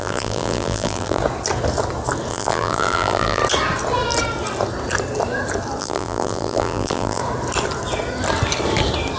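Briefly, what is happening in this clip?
Close-up eating sounds: fingers mixing rice and curry on a steel plate, and chewing, with scattered sharp mouth and finger clicks.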